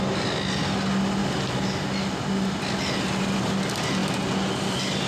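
Electric suburban train standing at a platform, its equipment giving a steady low hum, while its passenger doors close, with a few clicks about four seconds in.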